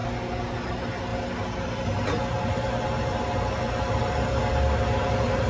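Metal lathe running, rough-turning the face of a used aluminum scooter clutch plate: a steady mechanical hum with a faint whine. A single sharp click comes about two seconds in, after which the whine is a little stronger and the sound slightly louder.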